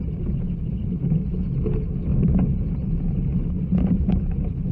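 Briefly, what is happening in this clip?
Bat roost ambience: a steady low rumble broken by scattered sharp clicks and knocks.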